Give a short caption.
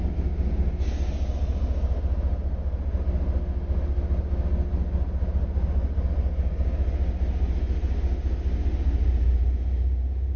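MBTA HSP-46 diesel locomotive running while its commuter train stands at the platform: a deep, steady engine drone throughout.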